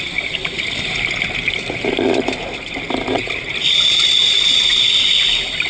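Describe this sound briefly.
Scuba regulator breathing underwater.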